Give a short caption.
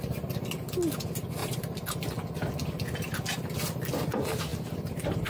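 Small clicks and crackles of boiled shrimp being peeled and chewed by hand, over a low steady hum.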